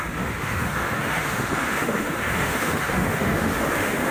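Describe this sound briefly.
Steady wind rush over a moving camera's microphone during a ski run, mixed with the hiss of skis sliding over packed snow.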